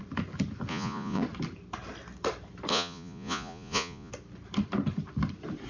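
Sticky homemade slime being squeezed and stretched in the hands, giving irregular sharp clicks and pops, the loudest about a second in.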